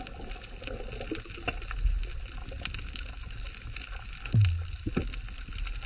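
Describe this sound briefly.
Underwater ambience recorded by the camera.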